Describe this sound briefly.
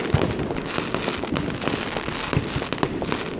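Fireworks display.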